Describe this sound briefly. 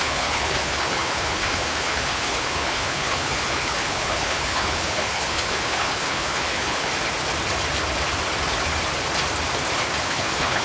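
Steady, even rain-like hiss that holds unchanged throughout, with no other distinct sounds.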